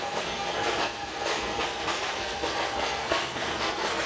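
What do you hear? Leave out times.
R160B subway train running at speed, heard from between two cars: a loud, steady rush of steel wheels on rail with clickety-clack over the rail joints.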